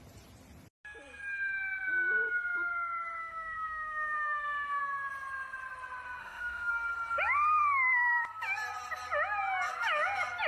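A siren wailing, its pitch sliding slowly down, with a golden retriever puppy howling along to it; the howls come quick and wavering in the last few seconds.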